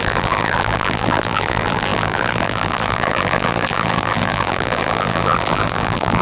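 A dog panting steadily. There is a sharp click just under two seconds in and another near the end.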